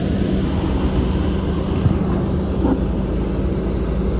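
Heavy diesel engine of construction machinery running steadily, a constant hum over a low rumble, with a couple of light knocks about two and three seconds in.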